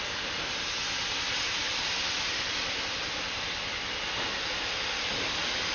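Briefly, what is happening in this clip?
Steady hiss of steam escaping from class 52 steam locomotive 52 6106 as it stands under steam, with a few light knocks.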